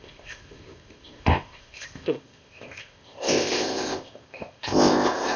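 A person slurping Korean ramyeon noodles in two long pulls, the first about three seconds in and the second about a second later. Before them comes a single sharp click.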